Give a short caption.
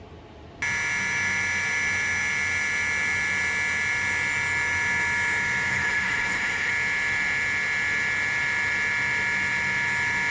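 Radial arm saw running with a steady high whine.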